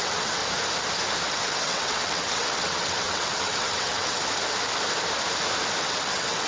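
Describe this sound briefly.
Steady rushing background noise at an even level throughout, with a few faint low knocks.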